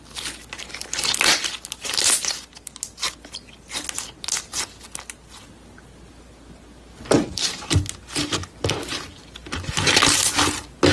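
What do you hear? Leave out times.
Clear slime loaded with sequins and glitter being stretched and squeezed by hand, giving irregular crackling and small popping clicks, with louder bursts of crackle now and then.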